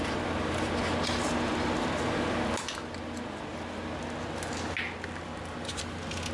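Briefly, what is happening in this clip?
Small metal tool clicks and scrapes on a truck's front wheel hub as a pick and needle-nose pliers work at the grease cap and the cotter pin in the spindle nut. A steady low hum runs underneath.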